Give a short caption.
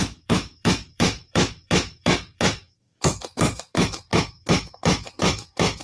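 Hammer driving nails through a blue plastic electrical box into a wooden wall stud.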